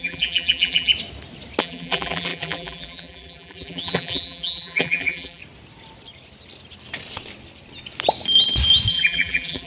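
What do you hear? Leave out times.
Small birds chirping in short repeated phrases, with a few sharp clicks.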